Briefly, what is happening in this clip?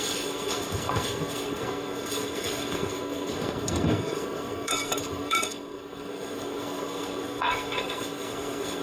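Spatula knocking and scraping in a skillet as a stir-fry of rice cakes and roasted cauliflower is tossed, with scattered sharp clacks against the pan and a little sizzling over a steady hum.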